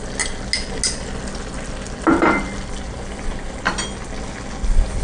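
Pan of green beans and tomatoes sizzling gently on the stove, with a few light clicks as sliced garlic drops in near the start. A brief louder knock comes about halfway through and a small metal clink about a second and a half later.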